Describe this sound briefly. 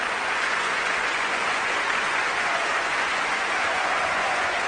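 Concert audience applauding.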